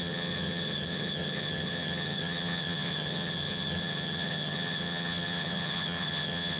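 Small engine of a CY80 mini power tiller running steadily at high revs, its note wavering slightly as the tilling blades work the soil. A steady high whine sits above the engine note.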